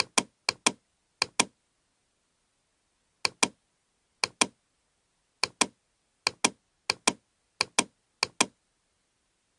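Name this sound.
mouse click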